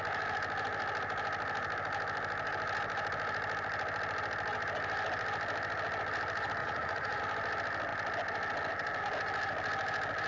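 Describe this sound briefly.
Zetor 25 tractor's two-cylinder diesel engine running steadily and loud as the tractor drives across snow.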